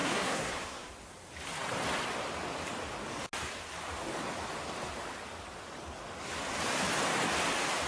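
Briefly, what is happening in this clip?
Ocean surf on a sandy beach: waves break and wash up the shore.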